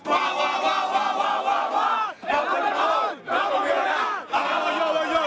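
A crowd of young men shouting and yelling together in long held cries, several voices at once, with short breaks between shouts.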